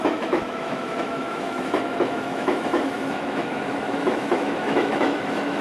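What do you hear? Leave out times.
Seibu 3000-series electric commuter train pulling away from a station: its motor whine rises steadily in pitch as it gathers speed, with wheels clicking over rail joints.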